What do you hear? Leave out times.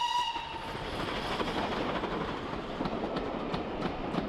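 Steam locomotive and its train of wooden-bodied vintage coaches passing close by.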